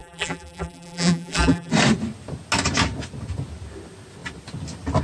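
A series of light clicks, knocks and rustles as a power-supply cable is handled and its plug is fitted into a Commodore 64's power socket.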